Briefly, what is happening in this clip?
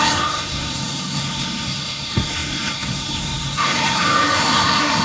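Shapeoko 3 CNC router's spindle whining at a steady pitch as its bit mills plywood, over the rushing of a vacuum hose picking up the chips.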